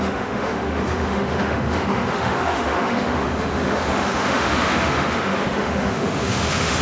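Horse-drawn tram rolling along its rails: a steady rumble and rattle of the wheels on the track. A car passing close by swells with a rising hiss about four and a half seconds in.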